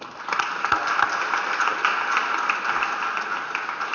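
Audience applauding, starting about half a second in and slowly fading.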